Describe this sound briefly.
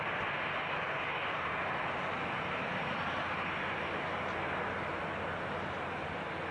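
Distant turboprop airliner, a Bombardier Dash 8-400, running at takeoff power on its takeoff roll: a steady rushing engine noise with a low hum underneath, easing off slowly.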